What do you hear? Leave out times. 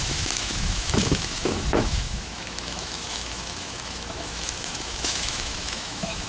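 Marinated chicken breasts sizzling on a hot charcoal grill, a steady hiss, with a few sharp clicks of metal tongs against the grate as pieces are moved and turned.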